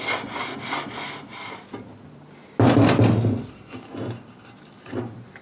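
Steel straightedge rubbed back and forth over a second straightedge coated with blue marking paint, in quick strokes for about two seconds. This is spotting: the paint transfers to the high spots that are then scraped down. A louder knock about two and a half seconds in, as the pieces are handled.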